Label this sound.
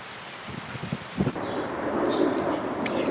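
wind noise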